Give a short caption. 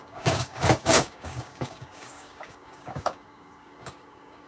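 A package being opened and handled by hand: irregular rustling, scraping and sharp knocks.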